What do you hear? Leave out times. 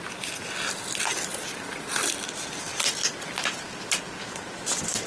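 Blue painter's tape being peeled and unwound from a painted metal rod.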